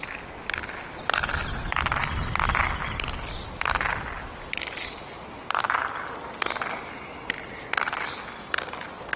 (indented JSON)
{
  "title": "inside the pool, mariborski otok - clapping echos",
  "date": "2017-04-10 16:50:00",
  "description": "flattering echo sensing inside the empty pool, by OR poiesis and unosonic\n(Sony PCM D50)",
  "latitude": "46.57",
  "longitude": "15.61",
  "altitude": "258",
  "timezone": "Europe/Ljubljana"
}